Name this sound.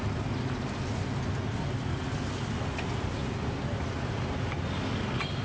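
cleaver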